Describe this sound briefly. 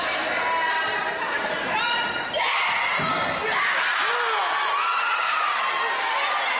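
Indoor volleyball rally: the ball is struck again and again in short sharp hits, against a steady background of players' and spectators' voices echoing in a gymnasium.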